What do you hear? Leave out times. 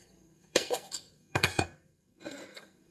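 A drinking glass and a metal tin of baking powder being handled on a counter: a quick series of clinks and knocks.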